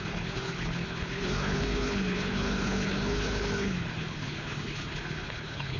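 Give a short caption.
Side-by-side UTV engine running under way, its pitch rising and falling again and again as the throttle is worked, over a steady hiss.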